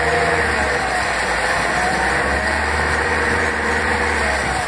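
Hyundai Verna's engine running in first gear, spinning a brake disc with the wheel off, and a steady hiss of emery paper pressed against the disc face. The disc is being scuffed rough to remove its glazed shine, which is meant to cure a vibrating, shuddering brake pedal.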